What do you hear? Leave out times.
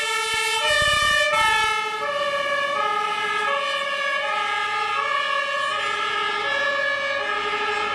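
Iveco Magirus fire engine's two-tone siren, the German "tatü-tata" Martinshorn, switching steadily between a high and a low pitch as the truck drives past.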